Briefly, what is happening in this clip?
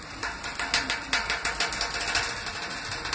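Tape being peeled slowly off fresh spray paint, giving a quick, irregular ratchet-like crackle.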